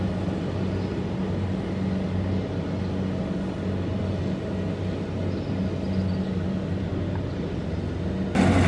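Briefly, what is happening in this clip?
Kubota DC-70 combine harvester's diesel engine running steadily under load while the machine cuts and threshes rice.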